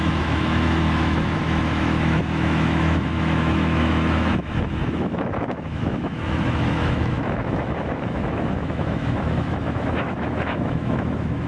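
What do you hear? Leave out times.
Small Mercury outboard motor running steadily with the boat underway, a new motor still being broken in, with wind on the microphone and water rushing along the hull.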